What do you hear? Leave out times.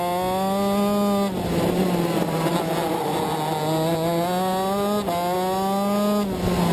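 Shifter kart's 125cc two-stroke engine at race pace, heard onboard: its pitch climbs steeply again and again, dropping sharply at each gear change and falling away more slowly between runs before climbing again.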